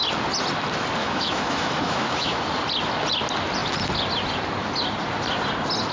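Small birds chirping: many short, high, downward chirps, scattered and overlapping, over a steady background hiss.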